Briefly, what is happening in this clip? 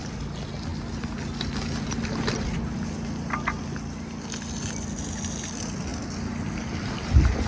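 Muffled handling noise from a covered phone microphone: rubbing and three sharp knocks.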